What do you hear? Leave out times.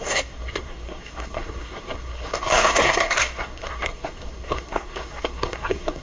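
Close-miked eating sounds: chewing seafood.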